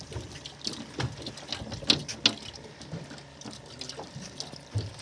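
Water sloshing and splashing, with scattered light clicks and taps and a knock near the end, over a steady low hum.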